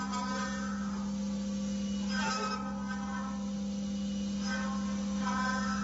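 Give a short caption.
CNC mill cutting aluminum with a long half-inch end mill deep in a hole.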